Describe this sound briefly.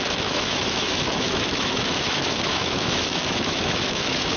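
A car driving on a rain-soaked road, heard from inside the car: a steady, loud hiss of tyres on wet tarmac and rain.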